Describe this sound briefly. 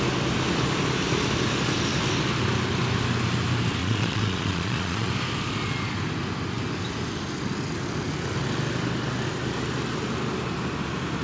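Motorbike riding at cruising speed in road traffic: a steady engine drone under a continuous rumble of wind and tyre noise.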